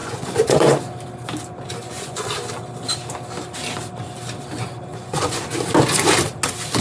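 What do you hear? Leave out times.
Cardboard box and plastic packing being handled as a large appliance is unboxed.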